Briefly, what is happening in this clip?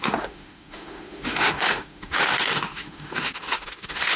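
Thin Japanese washi paper rustling and crinkling in short, irregular bursts as hands press and handle it on a paper lantern, with a small glue brush dabbed against the paper.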